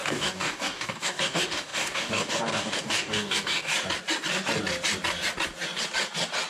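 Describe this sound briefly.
Farrier's rasp filing a horse's hoof wall in quick, even back-and-forth strokes that scrape across the horn.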